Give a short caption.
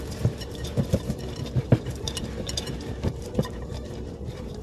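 Spatula knocking and scraping against a glass mixing bowl while stirring stiff cookie dough, in scattered sharp clicks.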